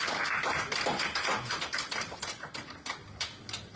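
Applause from a small audience, a dense patter of hand claps that thins out and dies away to a few last claps after about three seconds.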